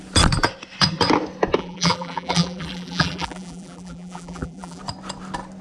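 Sharp metal clicks and knocks of an 11/16 wrench breaking loose the threaded back plug of a pancake compressor's air regulator, irregular for about three and a half seconds. After that, only faint handling clicks as the plug is turned out by hand, over a steady low hum.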